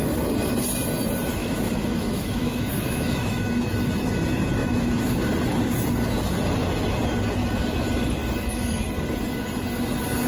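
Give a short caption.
Union Pacific intermodal freight train's container cars rolling past.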